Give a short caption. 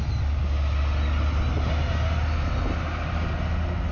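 Case wheel loader's diesel engine working as the loader drives its bucket into a snow-covered stockpile and backs away. It is a steady, loud, low engine rumble that swells and eases with the load.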